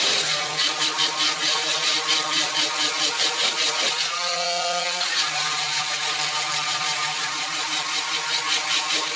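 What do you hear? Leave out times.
Corded electric detail sander running on a wooden branch, with a steady, buzzing motor hum.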